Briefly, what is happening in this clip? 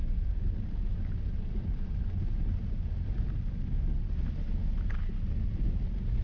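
Range Rover Sport (L494) driving along a wet dirt track, heard from inside the cabin: a steady low rumble of tyres and engine, with a few light ticks now and then.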